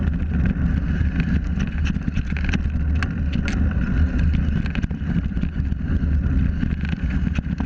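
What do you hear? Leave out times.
Steady wind rumble on a bike-mounted action camera's microphone as a mountain bike descends fast over a rocky dirt trail. Many small clicks and rattles come from the bike and its knobby tyres jolting over the stones.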